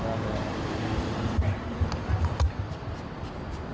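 Outdoor background noise with faint voices at the start and two low thumps about a second apart, the second with a sharp click.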